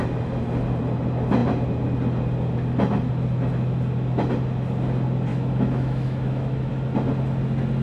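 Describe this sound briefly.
Diesel railcar on the move, heard from on board.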